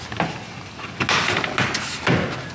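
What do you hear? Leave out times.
Plastic aftermarket rear diffuser being pushed by hand into the rear bumper of an SRT Redeye Widebody.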